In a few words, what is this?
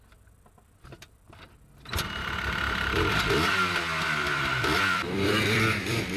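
ATV engine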